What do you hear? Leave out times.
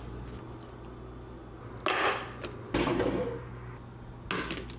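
Kitchen handling sounds: four sharp knocks and clunks as the refrigerator is opened and jars are set down on the countertop, with short rustles between, over a steady low hum.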